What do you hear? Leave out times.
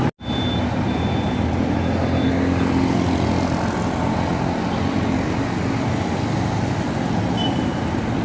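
Road traffic.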